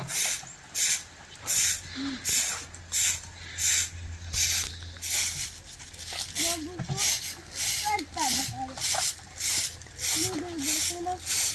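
A broom sweeping dry dirt ground in steady rhythmic strokes, about two to three swishes a second. Children's voices come in briefly partway through.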